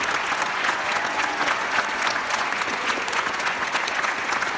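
Audience applauding, many hands clapping at once in a steady, unbroken wash.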